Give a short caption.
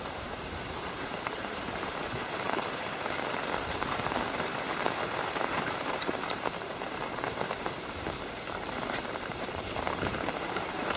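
Steady rain falling, a continuous hiss dotted with small sharp drop ticks.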